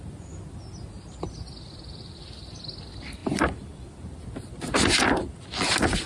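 Paper pages of a book being turned. There is a quick flick about three and a half seconds in, then several short rustles of paper over the next three seconds.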